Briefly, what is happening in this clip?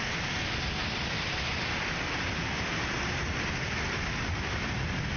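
Ferry pushing through broken lake ice: a loud, steady rush of engine drone and ice grinding along the hull, with a faint hum.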